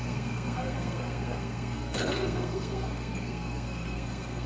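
A single sharp clink with a short ring about two seconds in, over a steady low hum.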